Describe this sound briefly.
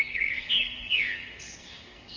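Small birds chirping and twittering in quick runs of short, high chirps, over a faint steady hum.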